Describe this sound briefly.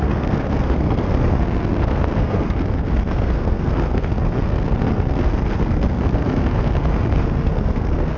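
Wind buffeting the microphone of a motorcycle cruising at motorway speed, over a steady low rumble of engine and tyres.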